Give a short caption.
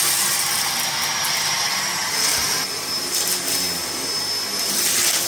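Cordless stick vacuum running with a steady high whine while its floor head sucks up confetti and sequins from a rug, the pieces rattling and clattering up into the bin. The clatter comes in several louder surges as the head passes over thicker patches.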